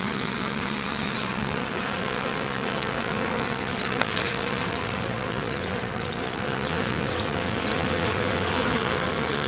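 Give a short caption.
Honey bees buzzing at a wooden hive entrance: a steady, continuous hum of many wings.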